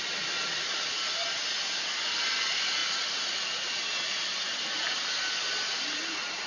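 Steady, even hiss of outdoor background noise, strongest in the high range, with no distinct calls or knocks standing out.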